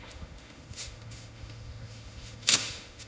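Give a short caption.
Fillet knife working along a striped bass on a cleaning table: a few sharp clicks and taps from the knife and fish.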